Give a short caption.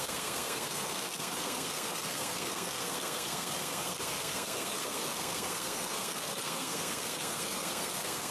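Steady rain falling, an even, unbroken hiss with no let-up.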